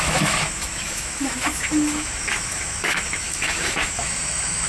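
Steady high-pitched chirring of crickets, with a few sharp clicks and knocks scattered through it.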